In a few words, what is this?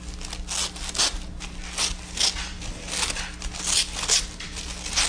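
scissors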